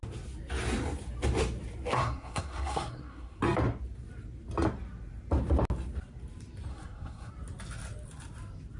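Kitchen utensils knocking and clinking against a wooden cutting board and dishes: several sharp knocks over a few seconds, the loudest about two seconds in. Near the end come softer scraping sounds as a metal spoon scoops out melon seeds.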